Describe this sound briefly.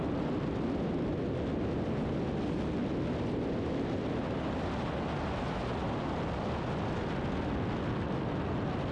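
Propeller aircraft of a five-plane formation flying over.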